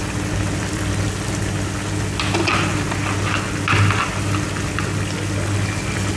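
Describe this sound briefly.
Pork and pork intestines simmering in liquid in a non-stick frying pan, with a steady low hum underneath. A few sharp knocks of a utensil against the pan stand out.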